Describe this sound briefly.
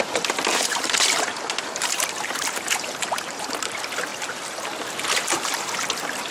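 Water rushing and splashing along the hull of a Hobie Adventure Island sailing kayak under sail, with wind on the microphone.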